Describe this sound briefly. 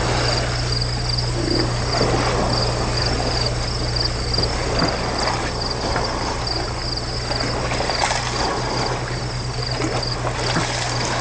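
Outdoor live-cam ambience: a steady low hum under a high, evenly pulsing insect trill.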